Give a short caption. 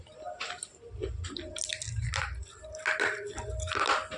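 Close-up sound of a person biting and chewing a white slate pencil: sharp, irregular crunches as the stick snaps and grinds between the teeth.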